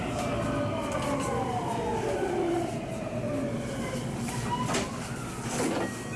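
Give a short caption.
Marine Liner electric train's motor whine falling steadily in pitch as it slows for a station.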